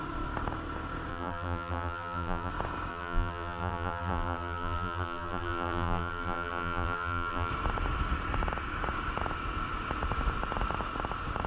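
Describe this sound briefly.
Motorcycle ride heard through the camera microphone: dense crackling wind buffeting over the steady rumble of the engine and road, with a steady high-pitched whine running underneath.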